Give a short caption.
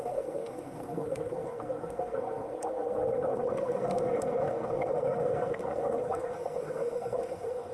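Scuba regulator exhaust bubbles heard underwater.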